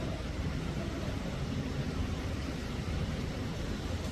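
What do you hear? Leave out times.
Steady low background rumble, a constant noise with no clear source.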